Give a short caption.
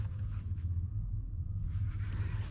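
Water lapping and sloshing against a kayak hull, with a few small clicks and knocks early on, over a steady low hum.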